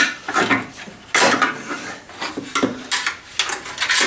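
A screwdriver and a hard plastic boombox speaker housing knocking and clattering as the speaker is worked loose: an irregular string of sharp clicks and knocks.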